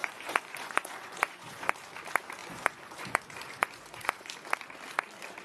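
Spectators applauding, with loud claps beating a steady rhythm about twice a second over looser clapping.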